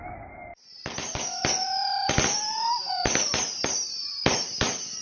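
Whistling fireworks at real speed from about a second in: a rapid string of sharp bangs, about a dozen, with high whistles that slide down in pitch. Just before that, the same whistles are heard slowed down, as low, drawn-out, muffled tones.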